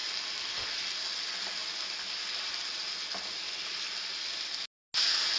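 Goat trotters sizzling as they fry in an oil, yogurt and spice masala in a wok, stirred with a wooden spatula, with a faint knock now and then. This is the bhuna stage of cooking paya. The sizzle breaks off for a moment about four and a half seconds in and comes back louder.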